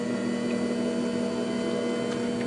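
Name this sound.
stand mixer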